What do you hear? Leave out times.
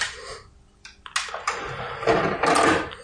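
Plastic CD jewel cases and a disc being handled, opened and shut while the disc is changed: a string of short clicks, clatters and rustles.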